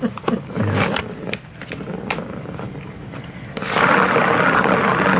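Puppy biting and pawing at a cat-scratcher toy, with scattered clicks and scrapes of teeth and claws on its cardboard pad and plastic rim. About three and a half seconds in, the toy's plastic ball is spun around its ring track, giving a loud rolling rush that lasts about a second and a half.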